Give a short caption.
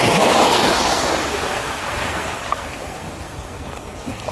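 Small waves lapping up a sandy beach in a calm bay.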